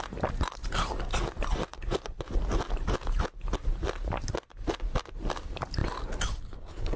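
Ice with basil seeds frozen in it being bitten and chewed: a fast, unbroken run of crisp cracks and crunches.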